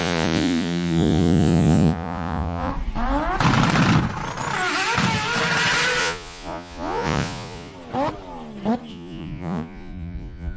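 Mazda 20B three-rotor turbocharged rotary engine revving hard, its pitch sweeping up and down. Later comes a string of short, sharp revs, each rising quickly in pitch.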